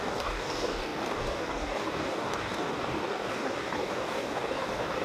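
Steady hiss of running or bubbling water, with a few faint ticks.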